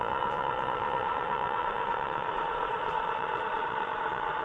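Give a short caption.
Steady diesel engine sound from the DCC sound decoder of an HO-scale EMD F3A model locomotive, played through its small onboard speaker, holding an even pitch.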